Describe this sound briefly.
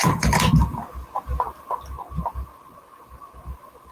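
Clicks and knocks of camera adapter rings being handled and screwed onto a macro bellows. They come in two clusters.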